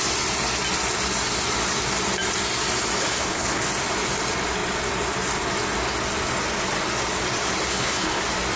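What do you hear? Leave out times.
Beef slices sizzling in a stainless steel frying pan over a steady background hum, with a few sharp clicks of the spatula and tongs against the pan.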